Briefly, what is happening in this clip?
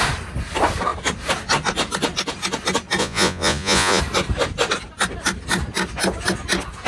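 Claw hammer striking a timber formwork box.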